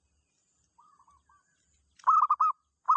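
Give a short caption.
Zebra dove (perkutut) cooing.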